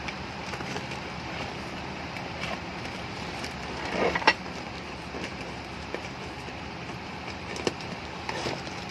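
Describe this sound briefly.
A cardboard shipping box wrapped in clear packing tape being handled and rubbed by hand: soft rustling and crinkling.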